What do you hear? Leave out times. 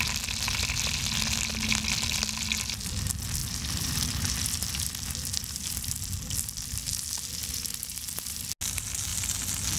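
Dried fish frying in a shallow metal pan, sizzling with a steady fine crackle.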